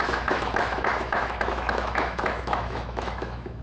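A small audience applauding: a few people clapping, dying away near the end.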